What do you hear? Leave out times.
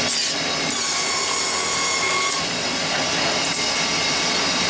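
WLS-1 wooden stick slicer running, its cutter heads shaping wood strips into round BBQ sticks: a loud, steady machine and cutting noise with a higher tone that comes and goes several times.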